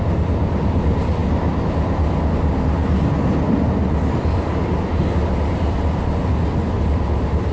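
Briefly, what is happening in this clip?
Tyne and Wear Metro Class 994 Metrocar running between stations, heard from inside the passenger saloon: a loud, steady low rumble of wheels on rail and running gear.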